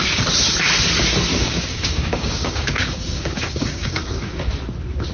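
A hiss that fades away over a few seconds, with a few light clicks and taps.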